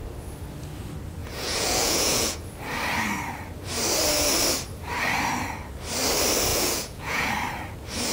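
A woman's strong, audible nasal breathing: rhythmic inhales and exhales alternating about once a second, starting about one and a half seconds in, paced to a Kundalini spinal-flex movement.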